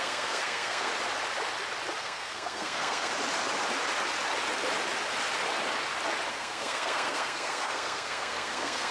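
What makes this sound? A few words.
sea waves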